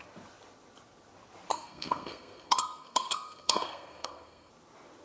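A rubber squeaky toy squeezed in a puppy's jaws, giving a quick series of short, sharp squeaks, about six of them between one and a half and four and a half seconds in.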